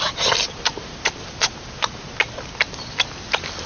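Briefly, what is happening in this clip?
Close-up eating sounds.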